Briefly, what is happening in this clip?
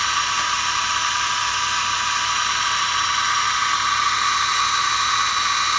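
Black & Decker CD231 9.6 V cordless drill running free with no load: its small motor and gearbox give a steady high whine that starts suddenly and holds at an even pitch.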